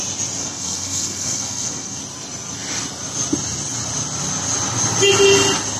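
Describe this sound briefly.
Corded electric hair clippers running steadily while shaving a child's head.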